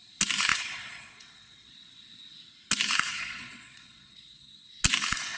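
Three shots from a Gamo Swarm Magnum 10X Gen3i .177 break-barrel gas-piston air rifle, about two and a half and then two seconds apart. Each is a sharp crack followed about a third of a second later by a fainter click. A steady high cricket trill runs underneath.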